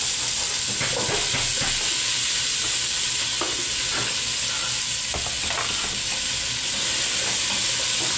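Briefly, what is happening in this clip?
Diced carrots, potatoes and tomatoes sizzling as they fry in hot oil in a stainless steel pot, with a wooden spatula knocking and scraping against the pot now and then.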